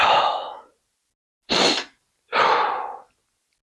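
A man's heavy, emotional breathing close to the microphone: a long sighing out-breath, a short sharp in-breath about two seconds in, then another sighing out-breath, as he pauses choked up.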